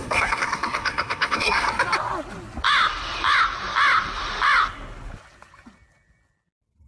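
A burst of rapid, pulsed laughter, then four harsh caws like a crow's, evenly spaced about half a second apart.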